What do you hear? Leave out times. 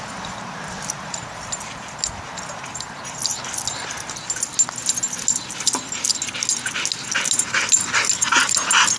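A chocolate Labrador-type dog panting close by in short, quick breaths.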